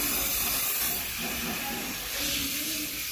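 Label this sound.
aerosol spray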